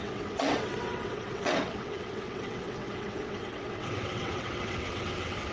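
Two sharp metal clanks about a second apart as the kadai is handled and set down on the gas stove, over a steady low hum that swells slightly about three and a half seconds in.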